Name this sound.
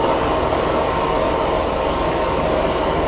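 excavator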